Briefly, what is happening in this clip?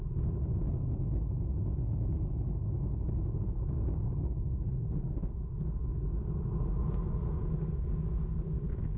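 Wind rushing over an action camera's microphone on a road bike ridden at about 45 km/h: a loud, steady, deep rumble, with scattered short knocks from the road.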